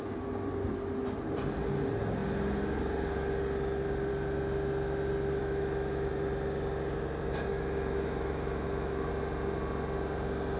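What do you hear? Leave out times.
Interior running noise of a Class 313 electric multiple unit under way.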